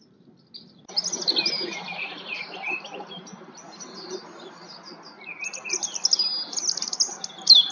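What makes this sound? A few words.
bird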